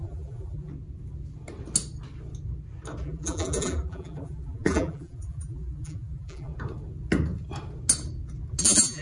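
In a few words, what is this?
hand tool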